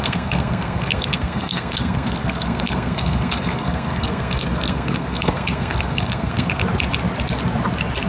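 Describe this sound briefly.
A dog chewing, faint: many small, irregular clicks and crunches.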